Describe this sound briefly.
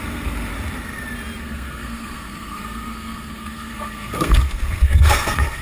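Honda CB600F Hornet's inline-four engine running under way, its pitch rising as it pulls away and rising and falling with the throttle, over wind and road rumble.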